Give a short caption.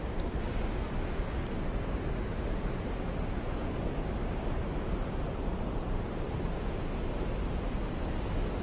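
Water rushing from the partly opened crest gates of a dam spillway and churning in the river below: a steady, loud rush with no breaks.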